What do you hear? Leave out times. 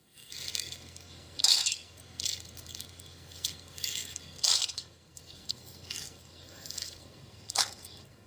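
Big snail shells being cracked open on hard earth.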